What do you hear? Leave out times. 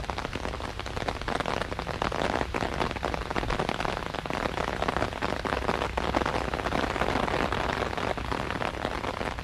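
Steady rain falling, with a dense patter of close drops.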